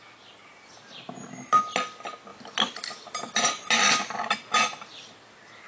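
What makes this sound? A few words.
glass bowl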